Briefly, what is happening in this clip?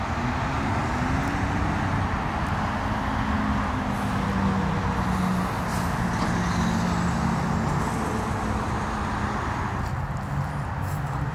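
Steady road traffic noise.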